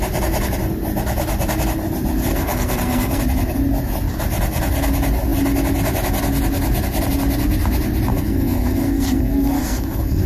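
Coloured pencil scratching across paper in quick, repeated shading strokes. A brief click comes near the end.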